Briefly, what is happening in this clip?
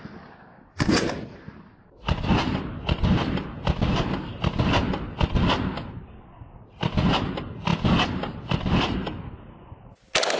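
Vulkan-M bullpup Kalashnikov rifle in 5.45 firing.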